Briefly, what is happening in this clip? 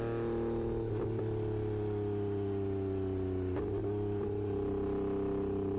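2022 Yamaha XSR900's inline-three engine running through an unbaffled Kelpi full exhaust with a shorty can, holding steady road revs with a few brief dips in pitch.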